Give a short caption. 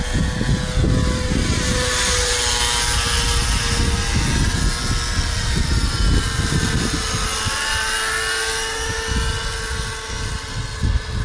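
Radio-controlled scale Bell 47G model helicopter flying overhead.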